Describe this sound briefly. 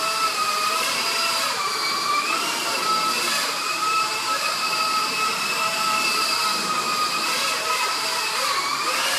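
Electric motor and rotors of a Blade 120 SR fixed-pitch sub-micro RC helicopter whining steadily in flight. The pitch wavers up and down as the throttle changes.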